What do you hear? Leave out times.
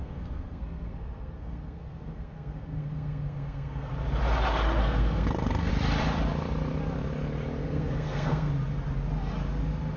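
Engine and road noise inside the cabin of a moving Daihatsu Terios, steady.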